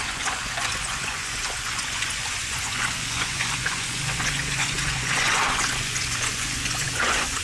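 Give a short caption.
Cola poured from a plastic bottle onto a bowl of ice cubes.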